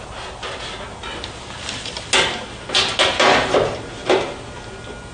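Light rustling, then half a dozen sharp metallic clicks and scrapes, the loudest about three seconds in, as a metal bar is shifted and pressed against a sheet-metal body panel.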